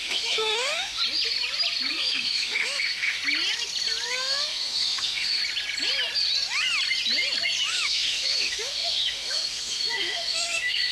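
Many birds chirping and calling together, a dense stream of short rising and falling chirps over a steady high-pitched trill.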